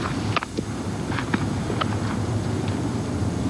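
A baseball bat striking a practice ground ball: one sharp knock under half a second in, then a few fainter knocks, over a steady low outdoor hum.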